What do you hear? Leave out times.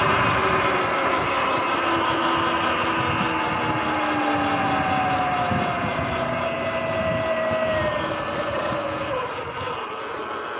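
Sur-Ron electric dirt bike's motor whining while it rides over bumpy grass, its pitch shifting with speed, over a rough rumble of tyres and wind.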